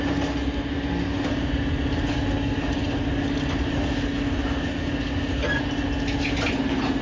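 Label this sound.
screws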